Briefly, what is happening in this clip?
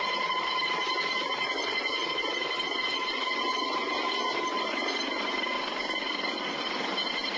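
Dauphin-type twin-turbine medevac helicopter lifting off and climbing away, a loud, steady rotor and turbine sound carrying a high whine of several steady tones.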